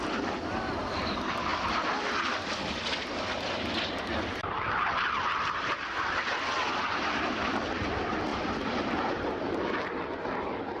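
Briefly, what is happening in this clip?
Jet engine noise from Red Arrows BAE Hawk T1 jets, Adour turbofans, flying display passes. A continuous rush of jet noise whose pitch sweeps slowly up and down as the aircraft pass.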